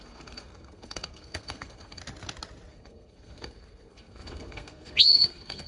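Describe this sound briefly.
Three short, sharp rising whistles.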